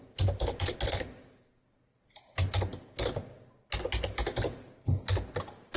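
Typing on a computer keyboard: several quick bursts of keystrokes with short pauses between them, and a single louder keystroke near the end.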